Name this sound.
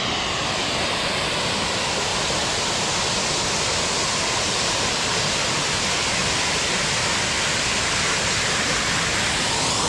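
geyser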